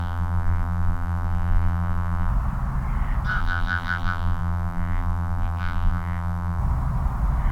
Moorlinse, Berlin Buch - near the pond, ambience
06:19 Moorlinse, Berlin Buch
Deutschland